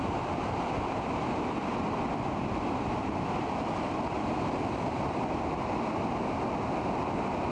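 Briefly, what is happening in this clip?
Heavy storm surf: large waves breaking over rocks and a concrete pier, a steady, loud wash of rushing water.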